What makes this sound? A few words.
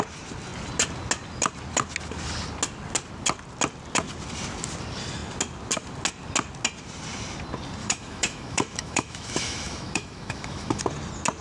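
axe chopping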